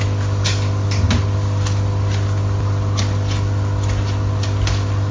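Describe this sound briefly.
Electromagnetic aquarium air pump humming steadily, feeding an airstone, with faint irregular ticks and pops of its fine bubbles breaking at the water's surface.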